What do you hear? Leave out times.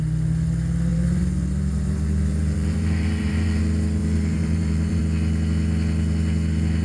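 Rotax 582 two-stroke twin engine and propeller of a Spectrum Beaver ultralight opening up for takeoff.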